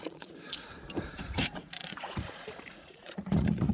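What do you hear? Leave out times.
Bow-mounted electric trolling motor being pulled up and stowed on its mount on an aluminium boat: irregular metal knocks and clunks.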